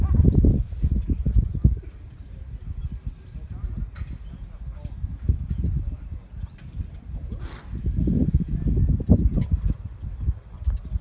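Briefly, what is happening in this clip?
Hoofbeats of a saddled mustang walking over soft, sandy corral dirt, a steady run of dull low thuds.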